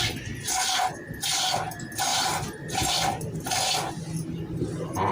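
Hand-milking a buffalo: jets of milk squirting into a steel pail, a short hiss with a slight metallic ring in a steady rhythm of roughly three squirts every two seconds.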